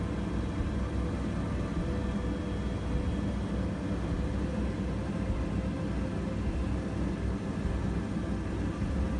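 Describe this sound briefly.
Helicopter in flight heard from inside the cabin: the engine and rotor make a steady low rumble, with faint steady whining tones above it.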